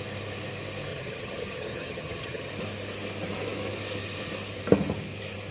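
Dal and masala sizzling in a pot over a gas flame while a wooden spoon stirs it, with a brief louder hiss and then a few sharp knocks of the spoon against the pot a little after four and a half seconds in.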